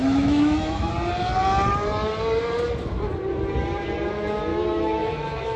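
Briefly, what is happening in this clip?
Historic Formula One car engines at high revs.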